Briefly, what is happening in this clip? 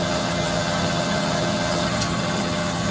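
Steady electrical hum with a strong low tone and several higher steady tones, from bench equipment running during a micro-soldering job. A few faint small clicks sound through it.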